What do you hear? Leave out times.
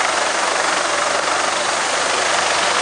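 Mobile wood chipper running at full work, a loud, steady rush of engine and cutter noise as chips are blown out through its discharge chute into a truck trailer.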